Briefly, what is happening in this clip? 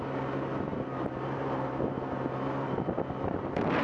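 Snowmobile engine running steadily at travel speed, heard from the machine itself, with wind buffeting the microphone.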